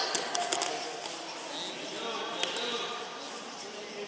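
Indistinct voices of spectators and coaches in a gymnasium, with a few sharp thuds from the wrestlers working on the mat, the sharpest one right at the start.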